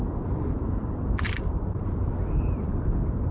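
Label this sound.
camera shutter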